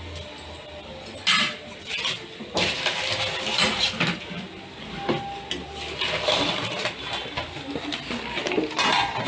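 Wire-mesh spider strainer knocking and scraping against a steel kadai while fried thattai drain over the oil: one sharp clink about one and a half seconds in, then spells of softer metal scraping and rattling.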